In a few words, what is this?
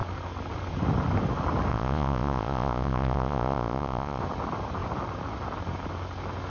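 wind noise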